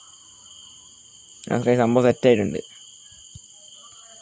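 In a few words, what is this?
voice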